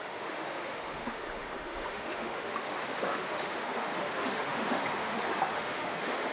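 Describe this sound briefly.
A mountain river in flood rushing steadily over its bed, growing slowly louder.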